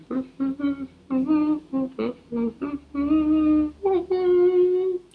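A man humming a wordless tune under his breath: a quick run of short notes, then two longer held notes, breaking off about five seconds in.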